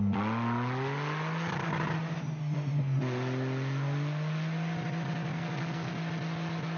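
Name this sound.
car engine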